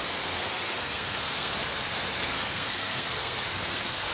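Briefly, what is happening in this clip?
Water streaming and splashing down the wet rock of a grotto under a waterfall: a steady, even rush of falling water.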